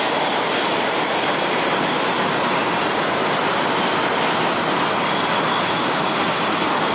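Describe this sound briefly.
Boeing F/A-18 Super Hornet jet engines running as the jets taxi past: a steady, loud rush with high-pitched turbine whines that shift in pitch a couple of times.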